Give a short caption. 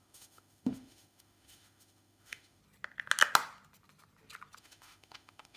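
Plastic and paper packaging of a screen protector kit handled by hand: scattered crinkling and rustling.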